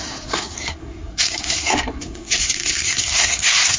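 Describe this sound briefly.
Tissue paper crinkling and rustling as a wrapped leather strap is lifted out and unwrapped, first in short bursts.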